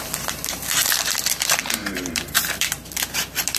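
Foil wrapper of a Pokémon trading-card booster pack crinkling in quick, irregular crackles as fingers grip and pull at it to tear it open, the sealed pack resisting.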